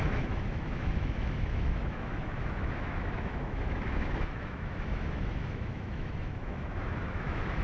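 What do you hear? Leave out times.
Wind rushing over the microphone of an MD80 microcam in flight on a model plane.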